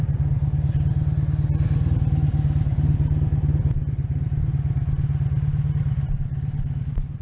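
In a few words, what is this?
motorcycle engine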